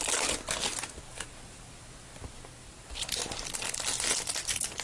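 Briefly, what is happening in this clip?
Foil wrappers of Panini Prizm Baseball card packs crinkling and tearing as they are ripped open by hand, in repeated bursts of crackling with short pauses between.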